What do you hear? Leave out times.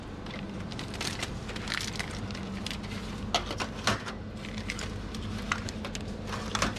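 Starbucks iced coffee drinks being stocked onto the shelves of a store drinks fridge: frequent irregular knocks and taps as containers are set down and pushed into place, over a steady low hum.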